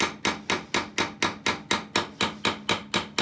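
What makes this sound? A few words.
hammer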